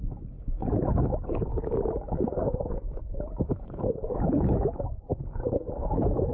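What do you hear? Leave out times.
Rushing water of a hot-spring waterfall.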